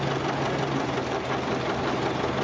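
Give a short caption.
An engine running steadily, with a constant low hum that does not change in pitch or level.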